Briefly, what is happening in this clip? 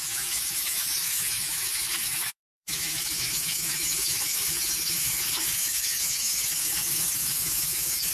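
Atlantic herring frying in oil in a pan: a steady sizzle, with a few light clicks as a fork touches the pan.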